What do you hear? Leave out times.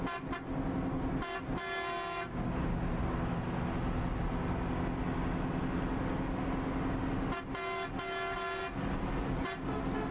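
Bus engine running steadily, heard from inside the cab.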